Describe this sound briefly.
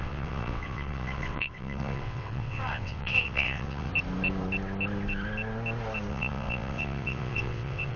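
A car's engine and road noise heard from inside the cabin while driving.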